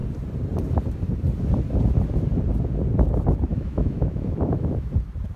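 Wind buffeting the camera's microphone: a gusty low rumble that rises and falls.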